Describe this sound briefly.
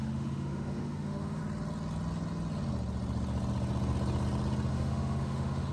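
Box truck engine running with its catalytic converters cut out, so the exhaust exits straight from the severed pipe.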